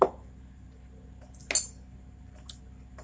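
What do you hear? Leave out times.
Glass test tubes being handled at a plastic test-tube rack: a string of scattered sharp clinks and taps.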